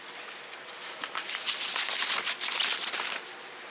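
Packaging rustling and crinkling as items are handled and unwrapped, in a dense crackly burst lasting about two seconds, starting a little past a second in.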